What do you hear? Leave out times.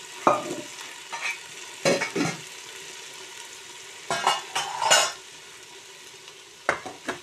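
Chopped hand greens frying in oil in a metal pot, with a steady sizzle and repeated sharp scrapes and clinks as a perforated metal skimmer stirs them.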